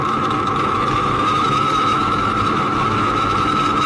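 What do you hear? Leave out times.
Motorcycle engine running steadily on the move, loud and close, with a high-pitched whine held over it and a rushing noise beneath.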